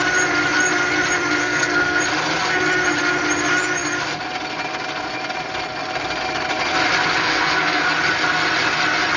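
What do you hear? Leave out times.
Metal lathe running while a cutting tool turns a metal carburetor adaptor.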